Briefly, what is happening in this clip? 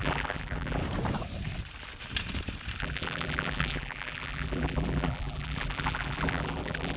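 Wind buffeting the microphone of a camera moving fast along a dirt trail, over a steady crunching and rattling from loose stones underfoot or under the wheels.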